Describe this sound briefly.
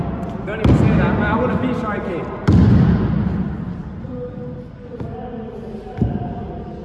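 A basketball bouncing on a sports hall's wooden floor.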